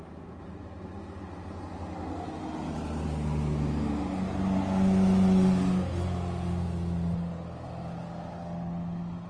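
BMW 325i race car's straight-six engine at high revs driving past: the note grows louder over a few seconds, peaks a little past halfway with its pitch shifting in steps, then fades as the car moves away.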